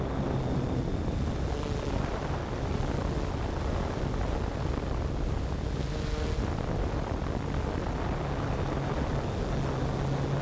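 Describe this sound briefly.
Yuneec Typhoon G quadcopter in flight: its propellers give a steady low hum inside a constant rush of wind noise on the onboard camera's microphone.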